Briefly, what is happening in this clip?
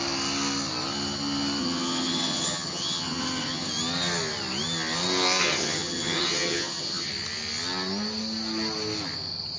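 Electric motor and propeller of a small foam 3D RC plane (Twisted Hobbies Crack Yak) whining. Its pitch rises and falls constantly with the throttle as the plane hovers and manoeuvres. A steady high chirring of night insects runs behind it.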